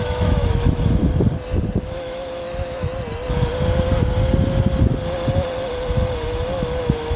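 Parrot Anafi quadcopter hovering, its propellers giving a steady whine that wavers slightly in pitch as it holds against strong wind. Gusty wind rumble on the microphone is the loudest sound and eases off for a couple of seconds midway.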